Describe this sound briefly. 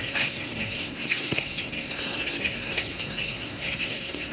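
CNC milling machine running with coolant spraying from a flexible nozzle onto the workpiece: a steady hiss of spray over the machine's steady hum, with a few sharp ticks.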